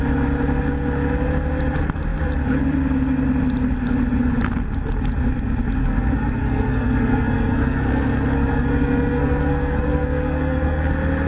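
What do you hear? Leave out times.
Suzuki Inazuma GW250's 248 cc parallel-twin engine pulling through the gears on the move. Its pitch rises under acceleration and drops back at each shift, several times, over a steady rumble of wind and road noise.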